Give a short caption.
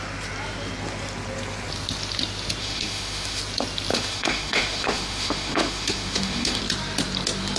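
Stone pestle pounding in a small stone mortar.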